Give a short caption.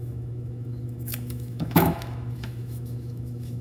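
Long steel scissors snipping through a cardboard strip.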